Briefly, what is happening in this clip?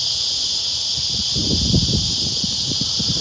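A steady, high-pitched chorus of insects.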